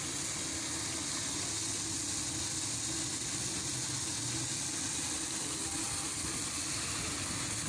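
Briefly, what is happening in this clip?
Steady outdoor background noise.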